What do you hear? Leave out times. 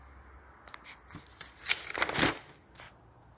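Notebook paper rustling and the phone being handled as the pages of a spiral sketchbook are moved, with scattered scrapes and clicks.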